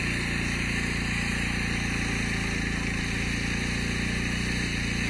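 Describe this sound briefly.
Engine of a paraglider tow winch running at a steady speed, a constant hum with a hiss on top and no change in pitch.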